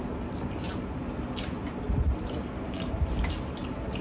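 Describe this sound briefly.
Close-up wet chewing and lip-smacking of a mouthful of rice and curry eaten by hand.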